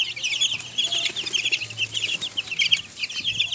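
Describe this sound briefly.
Young chicks peeping nonstop, many short, high, falling cheeps overlapping one another.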